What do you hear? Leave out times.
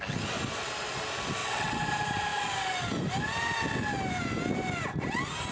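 Electric pipe press tool running as it crimps a Mapress press-fit fitting onto steel pipe.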